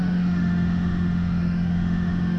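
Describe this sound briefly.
Caterpillar 615C elevator scraper's diesel engine running steadily, heard from inside the operator's cab.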